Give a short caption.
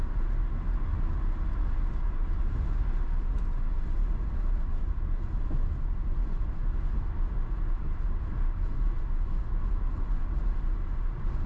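Steady road noise of a car cruising at highway speed, heard from inside the cabin: an even, deep hum of tyres and engine that holds unchanged throughout.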